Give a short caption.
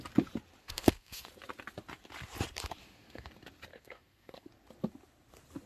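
Baby chinchillas scrabbling and rustling on fabric and in a person's hands.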